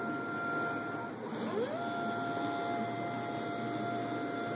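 Stepper motors of the mUVe 1 resin 3D printer's fast-moving X/Y gantry whining at a steady pitch. The whine drops and climbs back up about one and a half seconds in as the axis slows, reverses and speeds up again, and falls away again near the end.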